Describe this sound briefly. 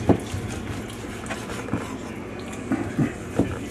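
Chef's knife slicing grilled flap steak on a plastic cutting board: irregular knocks and taps of the blade on the board.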